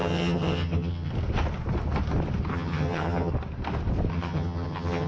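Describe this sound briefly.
Sailboat sheet winch clicking and lines running through their blocks as the headsail is hauled out and set, over steady wind rush on the microphone.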